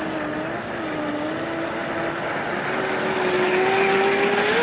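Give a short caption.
Radio-controlled F1 catamaran model boat's motor whining as it runs at speed, its pitch rising and falling with the throttle.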